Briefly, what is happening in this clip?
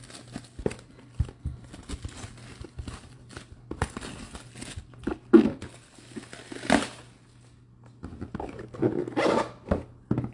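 Cardboard boxes being handled and slid about.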